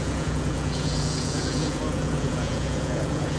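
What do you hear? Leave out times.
Steady drone of a small inshore fishing boat's engine and net hauler running.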